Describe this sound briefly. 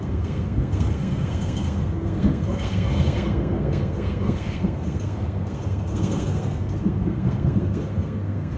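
Electric commuter train running along the line, heard from inside the carriage: a steady low rumble with occasional sharp clicks from the wheels and track.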